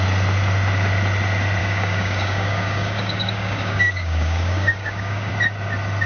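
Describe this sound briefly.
Komatsu D51P crawler bulldozer's diesel engine running steadily under load as it pushes soil.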